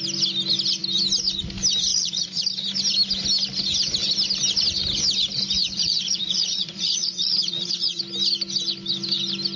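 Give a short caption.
A large flock of young fancy-breed chicks peeping constantly, many high chirps overlapping, over a steady low hum.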